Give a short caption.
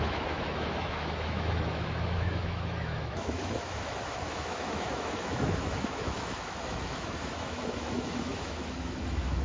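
Off-road vehicle driving through a flooded dirt road.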